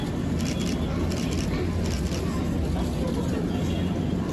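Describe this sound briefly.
Nankai 6200-series electric train approaching slowly along the platform, a steady low rumble that fills the station.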